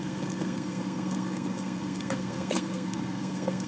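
Puppy gnawing on a rawhide chew: faint scattered clicks and scrapes of teeth on the hide, with two sharper clicks a little past the middle, over a steady low hum.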